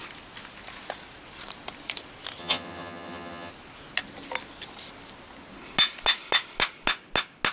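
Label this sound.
hammer and chisel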